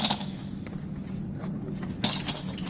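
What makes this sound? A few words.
carabiners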